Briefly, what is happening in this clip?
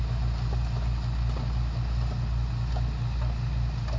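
Diesel dump truck's engine running steadily as the bed tips and the load of soil and rock slides out.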